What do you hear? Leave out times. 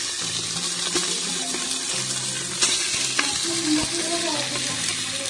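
Raw pork pieces sizzling steadily in a hot aluminium pressure cooker, with a few sharp knocks as more pieces are dropped in against the metal.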